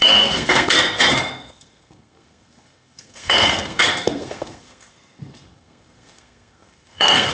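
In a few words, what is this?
baseball bat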